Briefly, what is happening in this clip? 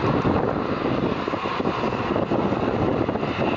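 Airbus A380's four jet engines at takeoff thrust as the airliner lifts off and climbs away: a steady, dense rumble.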